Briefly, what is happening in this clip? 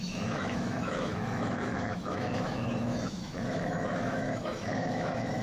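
Dogs play-growling during a tug of war over a toy: a border collie and a young Jack Russell cross puppy. The growls are long.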